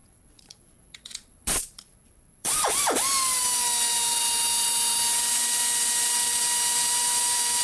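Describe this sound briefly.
Pneumatic angle die grinder (Golconda GS-1542AX, 1/4-inch collet, rated 18,000 rpm free speed) being handled with a few small clicks.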